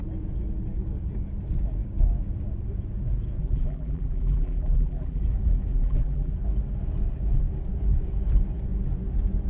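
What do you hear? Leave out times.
1959 Chevrolet Bel Air's engine running while driving, heard from inside the car with a deep rumble throughout.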